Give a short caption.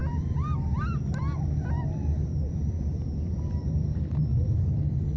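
Baby macaque calling.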